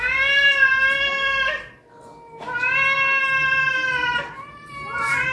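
Cats yowling at each other in a fighting standoff: three long, drawn-out yowls of about two seconds each, with short pauses between them, the last still going at the end.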